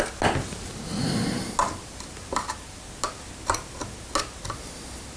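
Metal teaspoon tapping and scraping against model railway track and loose ballast while ballast is worked in between the sleepers: a series of short, sharp clicks, roughly one every half second to second, the loudest about half a second in.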